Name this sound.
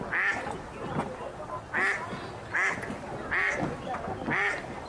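duck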